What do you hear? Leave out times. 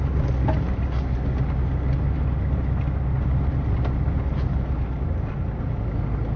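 Car cabin noise while driving.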